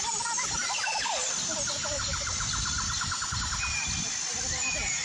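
Birds calling: a few chirps, then a fast trill of short repeated notes lasting about two seconds, with higher chirps near the end. A low rumble of wind on the microphone runs underneath.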